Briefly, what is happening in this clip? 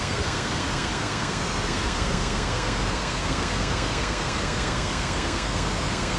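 Steady rush of a waterfall pouring down a rock face.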